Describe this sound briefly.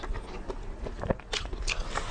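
Close-miked slurping of wide starch noodles in chili broth, several sucking slurps with wet chewing between them.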